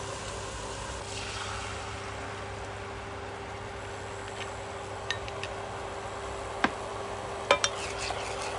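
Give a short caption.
Chopped shallots, garlic and chilli sizzling in oil in a nonstick saucepan, stirred with a plastic spatula that clicks and scrapes against the pan.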